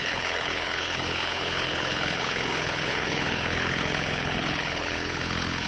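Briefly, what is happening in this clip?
Milwaukee 2720 M18 Fuel cordless reciprocating saw running steadily at speed, its blade cutting through a tree trunk close to the ground, with a steady high whine over the chatter of the blade.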